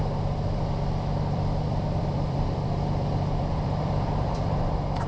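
Steady low drone inside the carriage of a Class 150 diesel multiple unit under way: its underfloor diesel engine and wheels running on the rails.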